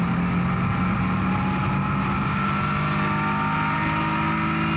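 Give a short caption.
BMW E36 M3's straight-six race engine heard from inside the stripped cockpit at full throttle.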